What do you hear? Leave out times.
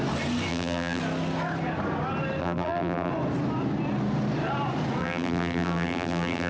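Hobby stock race cars' engines running steadily as the field laps the dirt oval, with engine note rising and falling as cars pass.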